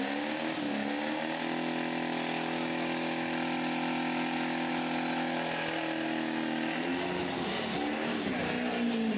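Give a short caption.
Turbocharged Holden VN Commodore engine revving hard through a burnout, with its rear tyres spinning.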